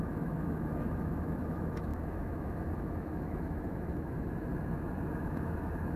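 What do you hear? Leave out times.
Steady, loud cabin noise of an airliner in flight: engine drone and rushing air heard from a window seat, with a constant low hum underneath.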